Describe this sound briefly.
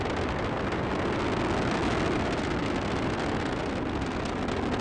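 Rumble of the Falcon 9 first stage's nine Merlin 1D engines during ascent, heard from kilometres away.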